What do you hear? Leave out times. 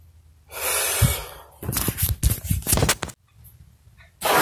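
A person's breathing close to the microphone.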